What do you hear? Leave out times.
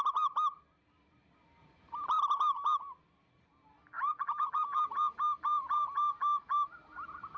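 Zebra dove (perkutut) cooing.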